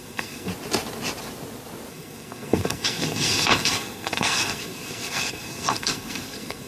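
Glossy magazine pages being turned by hand: paper rustling and swishing, loudest as a page flips over about three and a half seconds in, with lighter rustles before and after.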